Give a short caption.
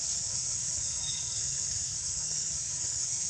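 Steady high-pitched drone of an insect chorus over a low steady rumble, broken by a few sharp clicks and faint short chirps.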